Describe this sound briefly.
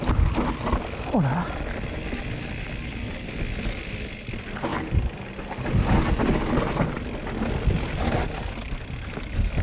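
Riding a full-suspension mountain bike down a dirt forest singletrack: the rush of wind on the camera microphone and tyres rolling over dirt and dry leaves, broken by frequent thuds and rattles as the bike hits bumps.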